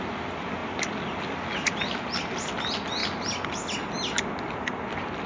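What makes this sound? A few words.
bird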